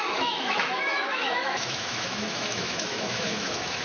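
Children's voices talking in a room, then about halfway through an abrupt switch to a steady, loud hiss of water.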